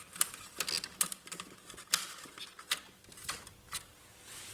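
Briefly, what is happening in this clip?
Irregular small clicks and rustling of a flat ribbon cable, wire connector and plastic printer parts being handled and pushed into place.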